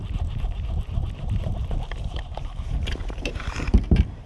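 Wind buffeting the microphone on an open boat, with handling and movement noise from someone shifting about in the boat. About four seconds in come two loud thumps close together.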